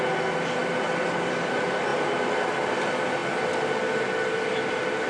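Boeing 737-800's CFM56 jet engines at low taxi power, heard from inside the passenger cabin: a steady rush of engine and cabin noise with a constant whine.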